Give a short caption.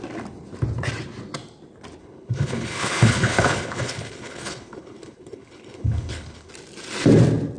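Small cardboard box opened by hand: flaps scraping and folding, with paper and packaging rustling and crinkling in irregular bursts.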